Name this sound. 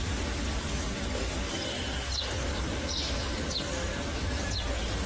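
bird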